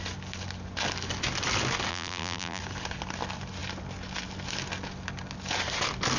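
Small plastic zip-lock bags of diamond-painting drills crinkling as they are handled and shuffled, in soft, irregular rustles that grow louder about a second in and again about six seconds in.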